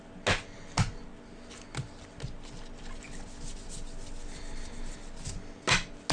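Baseball trading cards being handled and flicked through by hand: two sharp snaps about half a second and a second in, then fainter ticks of cards sliding against each other.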